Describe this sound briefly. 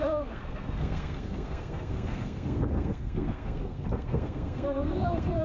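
Wind buffeting a helmet-mounted camera microphone at speed during a mountain-bike descent, with the steady rumble of tyres on a rough dirt trail.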